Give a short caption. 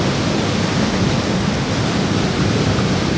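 Steady rain falling on the water of a swimming pool, an even hiss without pause.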